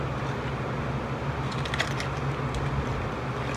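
Eating sounds: a fork and spoon working food on aluminium foil, with chewing, giving a cluster of small sharp clicks about one and a half seconds in and a few fainter ones near the end. Under it runs a steady low hum.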